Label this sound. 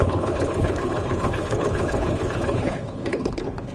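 sewing machine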